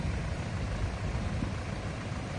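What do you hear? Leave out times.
Diesel engine of a Kubota M6040SU tractor running steadily at idle while the tractor sits bogged in the mud.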